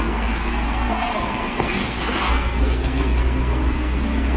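Steady rumble of city road traffic from the street below, with an even hiss over it.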